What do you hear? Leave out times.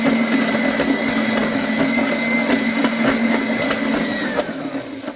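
Electric stand mixer's motor running steadily with a high whine and a low hum as it kneads a stiff dough.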